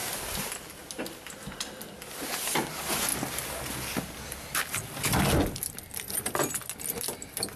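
Handling noise from a handheld camera being carried: scattered clicks, rattles and rustling, with a heavier thump about five and a half seconds in.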